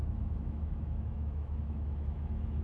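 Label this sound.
car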